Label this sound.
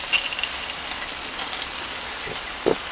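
steam locomotive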